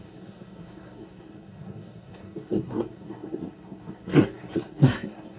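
A dog barking several times in short, sharp calls, the loudest pair about two-thirds of the way through, over the low steady running of a car heard from inside its cabin.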